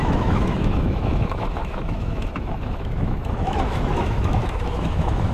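Wind buffeting the microphone over riding noise as an Altis Sigma electric dirt bike climbs a loose dirt hill, with a faint motor whine that rises near the start and again about three and a half seconds in.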